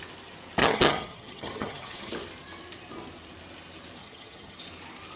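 Chicken and onions frying in a pressure cooker, stirred with a wooden spoon: two loud knocks of the spoon against the pot about a second in, a few softer knocks and scrapes after, over a faint steady sizzle.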